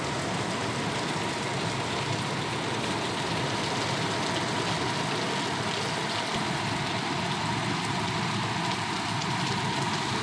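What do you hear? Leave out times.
Heavy rain pouring steadily, with big drops falling.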